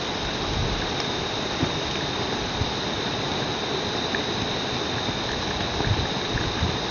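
Steady background hiss with a constant thin high whine, and a few faint muffled low thumps near the end.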